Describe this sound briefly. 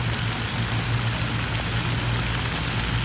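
Steady outdoor background.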